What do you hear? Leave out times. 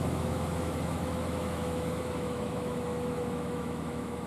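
Heavy cargo truck's engine running as the truck drives off around a bend.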